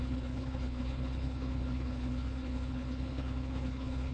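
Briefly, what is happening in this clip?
Ferrari F40's twin-turbo V8 running on a chassis dynamometer.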